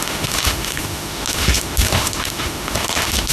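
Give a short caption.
Hands kneading, pressing and pulling sticky homemade slime on a tabletop, giving a faint, irregular run of small crackles and sticky clicks.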